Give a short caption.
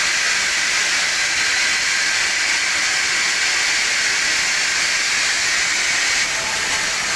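Band sawmill's blade cutting teak: a steady, loud hiss with no break.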